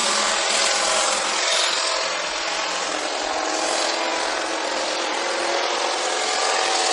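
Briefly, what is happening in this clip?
MotoGP racing motorcycle engines running at high revs, their pitch wavering under a steady hiss.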